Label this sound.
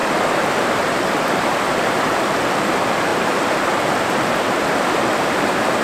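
river rapids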